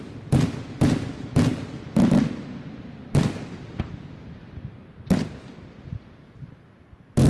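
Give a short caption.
Bruscella aerial firework shells bursting one after another in an irregular string of sharp bangs, each with a short echoing tail.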